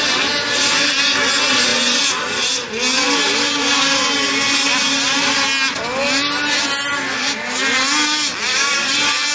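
Several racing snowmobiles' two-stroke engines revving hard together. Their pitches sweep up and down again and again as the sleds race the track.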